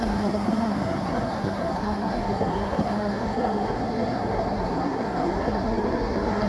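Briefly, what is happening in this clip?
Class 158 and Class 159 diesel multiple units pulling out and passing close by, their underfloor diesel engines running under power with steady wheel and engine noise.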